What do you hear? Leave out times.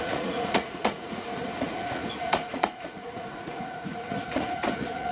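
Electric commuter trains passing a level crossing.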